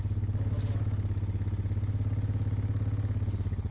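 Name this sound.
vehicle engine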